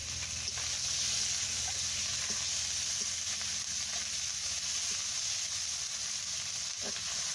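Bombay duck fish sizzling steadily as it fries lightly in hot mustard oil in a karahi, with a metal spatula stirring and scraping through it.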